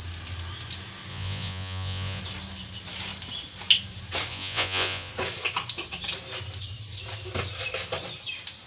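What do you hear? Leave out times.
Cumin seeds crackling and spluttering in hot oil in a steel kadai, the tempering (tadka) stage.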